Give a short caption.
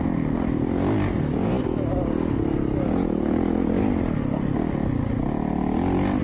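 Yamaha YZ450FX dirt bike's single-cylinder four-stroke engine running under throttle, its pitch constantly rising and falling as the rider rolls on and off the gas.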